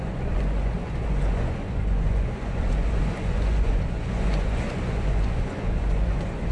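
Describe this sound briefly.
Heavy rain drumming on the roof and windshield of a Kenworth semi truck's cab, heard from inside, with a steady low hum from the idling truck underneath.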